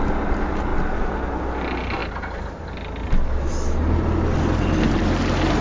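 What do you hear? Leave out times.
Fishing boat's engine running steadily underway.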